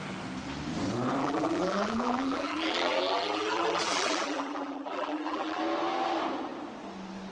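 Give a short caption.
Supercar engines revving in slow city traffic, the engine pitch rising and falling several times over a steady wash of traffic noise.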